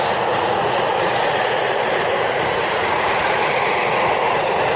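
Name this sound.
airplane engine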